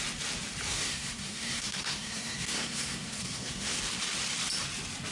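Plastic wrapping crinkling and crackling as it is pulled off a microphone scissor-arm stand: irregular sharp crackles, a few louder ones about two seconds in.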